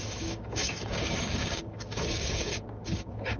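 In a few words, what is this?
coin polishing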